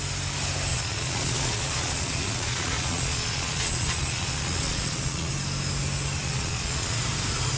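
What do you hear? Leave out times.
Self-serve car wash pressure wand spraying a steady jet of water onto a Jeep Wrangler's body and wheel to rinse off road salt.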